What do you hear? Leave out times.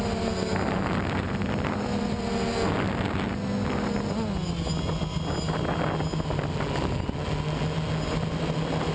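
DJI Phantom quadcopter's motors and propellers whining in flight, heard close up from its onboard camera, the pitch rising and falling as the motors change speed.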